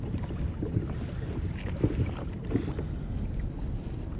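Wind buffeting the microphone over water lapping against a kayak's hull, a steady low rumble with a few light knocks scattered through it.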